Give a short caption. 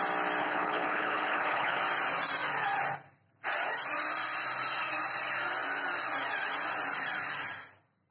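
Corded electric hammer drill running steadily as it drills into a ceramic-tiled bathroom wall, boring fixing holes for the WC and flush tank.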